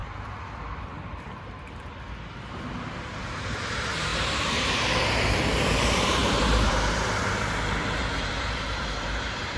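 A passing vehicle: its noise builds gradually to a peak about six seconds in, then slowly fades.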